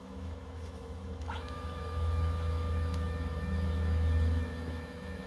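Stepper motors of a CNC 3040 T-D router jogging the Z axis over a steady electrical hum. About one and a half seconds in, a whine of several steady tones sweeps up in pitch as the motor ramps up to speed. It holds, then sweeps down and stops near the end as the move finishes.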